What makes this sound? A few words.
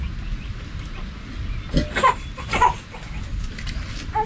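goat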